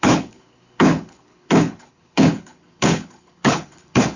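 A painted wooden two-chamber bat house being knocked again and again against a wooden workbench, about nine thuds roughly one every two-thirds of a second. It is being deliberately battered to crack its roof overhang the way a dropped bat house breaks.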